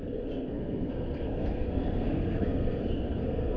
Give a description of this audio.
contact microphones on a fence